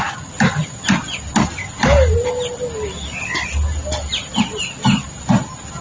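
Chicken clucking in a steady series of short clucks, about two a second, with one longer wavering call about two seconds in.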